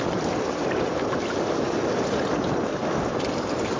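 Water sloshing and lapping against the hull of a small boat drifting at sea, an uneven steady wash.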